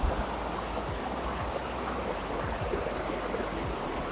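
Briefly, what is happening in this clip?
Waterfall and rocky stream rushing, a steady, even rush of water.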